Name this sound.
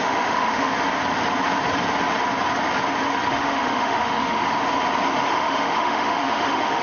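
metal lathe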